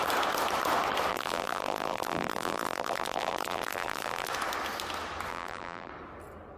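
Audience applauding, many hands clapping at once; the clapping thins out and fades away over the last couple of seconds.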